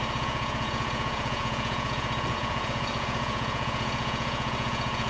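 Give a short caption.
Frontier OS27 portable bandsaw mill running steadily, its small engine held at speed while the band blade cuts lengthwise through an ash log.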